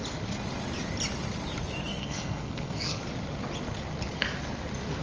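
A horse trotting on a sand arena surface: soft, irregular hoofbeats and short high clicks several times a second over a low steady rumble.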